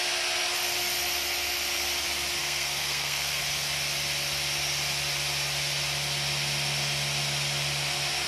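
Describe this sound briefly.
Handheld power drill running continuously, boring into a pipe as in hot tapping. The whine holds a steady pitch while a lower hum comes and goes as the load on the bit changes.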